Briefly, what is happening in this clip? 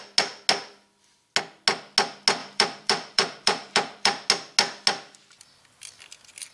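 Hand hammer striking the steel wheel hub of a forklift, each blow clanging and ringing: a few blows.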